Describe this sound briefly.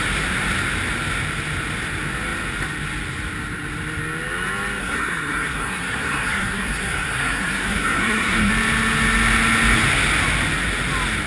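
Ski-Doo 800 snowmobile's two-stroke twin engine running under way with rushing wind, its pitch rising and falling with the throttle.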